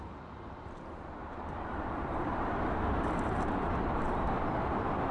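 Steady rumble of road traffic, growing louder about one and a half seconds in and then holding.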